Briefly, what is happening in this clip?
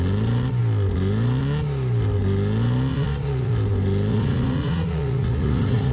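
Austin-Healey Sprite race car's four-cylinder engine running from a cold start.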